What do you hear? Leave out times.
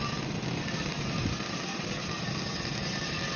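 Stick (MMA) welding arc crackling steadily as the electrode burns along a seam in a steel tank wall, with a steady low hum beneath.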